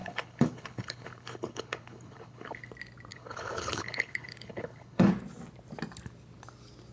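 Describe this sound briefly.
Close-miked chewing of baked mussels topped with mayonnaise and flying fish roe: wet mouth clicks and the roe crunching.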